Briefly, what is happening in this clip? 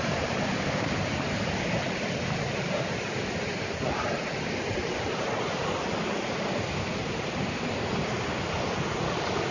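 Mountain stream rushing over rocks in small cascades, a steady, even rush of water.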